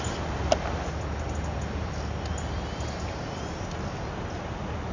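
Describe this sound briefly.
Outdoor mountainside ambience.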